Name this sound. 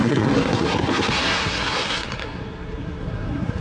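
fireworks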